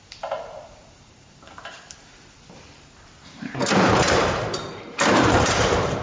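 Twin-cylinder two-stroke engine turned over by its pull-start rope with the spark plugs out, two strong pulls about a second and a half apart, each a sudden rush that fades away, to spread oil put into the cylinders. Before them, a few small clicks and squirts from the oil bottle.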